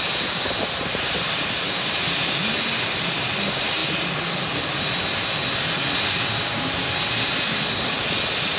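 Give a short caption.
Aircraft turbine engine running steadily: an even rush of noise with a constant high whine over it.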